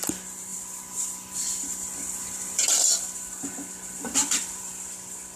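Stainless steel cookware and utensils clinking and clattering: a sharp clink just after the start, a louder clatter about three seconds in, and a smaller one near the end.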